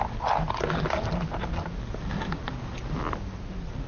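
A few short, sharp clicks and knocks at close range: one about half a second in, another about a second in, and a lighter one near three seconds.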